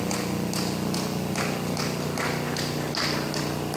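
A light tick repeating evenly about two and a half times a second, one a little louder about three seconds in, over a steady low hum.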